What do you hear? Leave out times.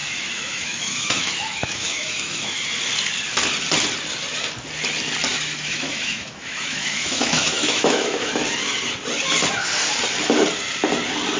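Small DC gear motors of a Tamiya tracked robot chassis whining and its plastic tracks clattering as it drives, starting, stopping and turning in short runs. The motor whine rises and falls in pitch with speed, and there are brief pauses between runs.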